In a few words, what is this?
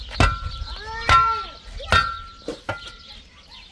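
shovel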